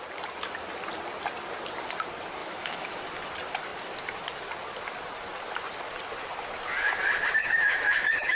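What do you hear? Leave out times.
Lakeside nature ambience: a steady soft water hiss with scattered small ticks.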